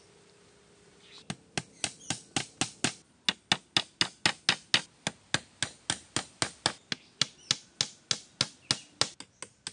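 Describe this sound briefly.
Scattered high bird chirps over a faint steady hum.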